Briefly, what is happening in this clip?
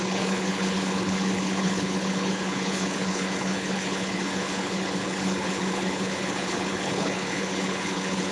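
Steady low machine hum, with a string of sharp knocks.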